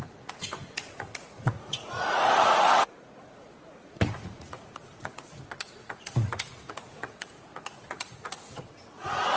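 Table tennis ball clicking off bats and the table in quick rallies. A crowd cheers loudly for about a second around one and a half seconds in, cut off abruptly, and starts cheering again near the end.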